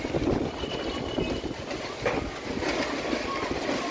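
Gusty nor'wester storm wind rumbling on the microphone, its loudness rising and falling unevenly.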